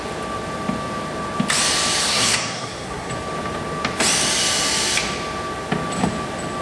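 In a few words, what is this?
cordless drill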